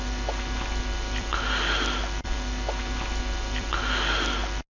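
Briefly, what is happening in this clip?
Steady low electrical hum and hiss of the narration recording's background noise, with faint clicks.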